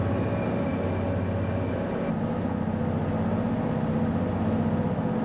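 Steady mechanical hum from a stationary blue-train sleeper at the platform, several low tones held without change: the train's onboard equipment running while it stands.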